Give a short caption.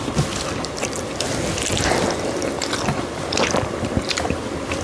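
Close-miked mouth sounds of a man eating rice mixed with fried vegetables by hand: chewing, wet smacks and occasional crunches, with fingers working the rice on the plate.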